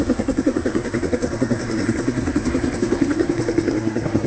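A motor running with a fast, even throb of about seven beats a second over a low steady hum.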